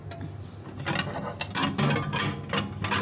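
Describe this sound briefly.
Glass dish clinking and knocking against the glass turntable of a microwave oven as it is lifted out.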